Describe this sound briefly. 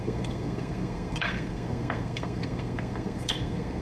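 Scattered sharp clicks and taps of mussel shells being handled: picked from a glass bowl and eaten from.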